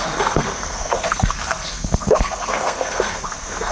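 Small waves lapping and splashing in shallow water among mangrove roots, with scattered light knocks and one short rising chirp a little past two seconds in.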